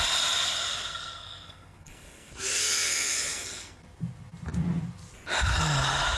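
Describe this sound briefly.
Deep, audible breaths into a close microphone as part of a guided breathing exercise.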